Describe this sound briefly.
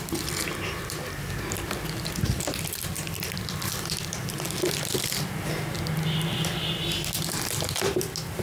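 Plastic chocolate-bar wrapper crinkling and crackling as it is gripped and torn open with the teeth, in scattered sharp crackles.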